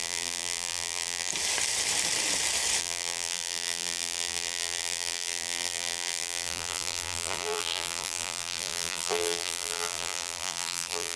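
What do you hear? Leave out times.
Beef liver frying in hot oil, a dense sizzling hiss with constant crackles and pops.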